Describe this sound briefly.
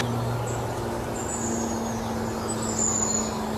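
Birds chirping: short high calls repeating throughout.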